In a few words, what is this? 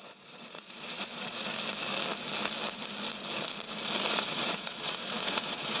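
hiss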